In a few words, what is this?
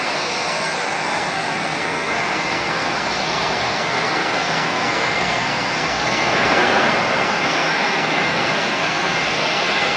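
jet engine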